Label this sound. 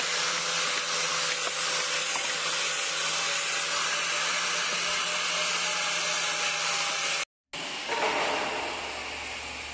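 angle grinder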